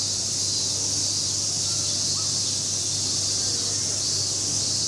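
Steady high-pitched drone of insects, with a constant low hum beneath it.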